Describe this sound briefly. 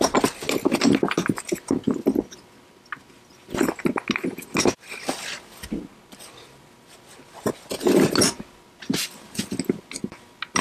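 Hands working on a small antique hand tool at the bench: bursts of rubbing and scraping broken by sharp clicks and light knocks of metal and wood parts, with short pauses between.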